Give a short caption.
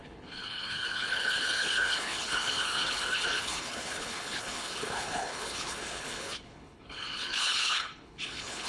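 Aerosol brake cleaner sprayed through a straw nozzle into a motorcycle rear brake master cylinder.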